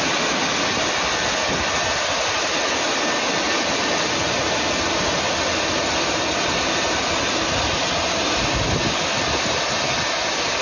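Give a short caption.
WashTec EasyWash rollover car wash gantry running its drying fans: a steady, loud rush of blown air as the gantry moves along its rails over the car.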